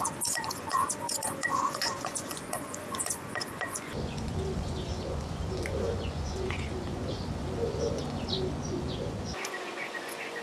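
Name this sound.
utensils on plate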